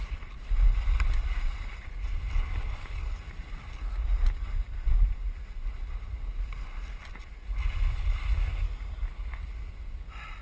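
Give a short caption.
Wind rushing over the camera's microphone while a rider's edges scrape over packed snow on a fast downhill run.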